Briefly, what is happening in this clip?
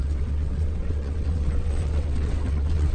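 Cabin noise inside a Toyota Land Cruiser driving on a rough dirt road.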